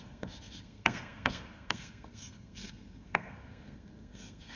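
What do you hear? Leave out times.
Chalk on a blackboard: faint, irregular taps and short scratching strokes as lines and letters are drawn.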